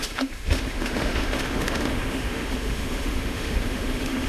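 Wind rushing over an action camera's microphone, with tyre noise and rattling from a mountain bike rolling down a rocky dirt trail. A few sharp knocks come in the first second.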